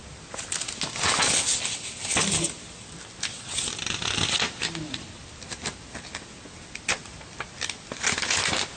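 Glossy paper catalogue pages being handled and turned: faint, intermittent rustling and crinkling with small clicks, in three main bursts, about one to three seconds in, around four and a half seconds, and near the end.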